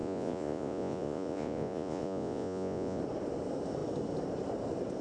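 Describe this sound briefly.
New York City subway train running through a tunnel, heard from inside the front car: a loud, steady rumble of wheels on rail with a few light clicks.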